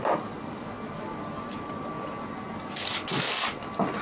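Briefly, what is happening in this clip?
A cat's paw scraping and brushing over a wooden tabletop and the paper of an open cake box.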